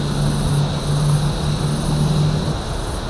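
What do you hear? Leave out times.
Insects chirping in a steady, high-pitched, pulsing chorus.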